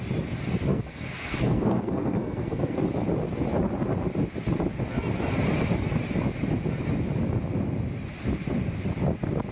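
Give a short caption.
Swollen floodwater rushing over rocks, with gusty wind buffeting the microphone.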